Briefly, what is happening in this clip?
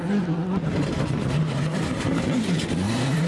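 Rally cars' turbocharged four-cylinder engines at full throttle on a gravel stage. The engine note climbs and drops again and again through gear changes and lifts off the throttle.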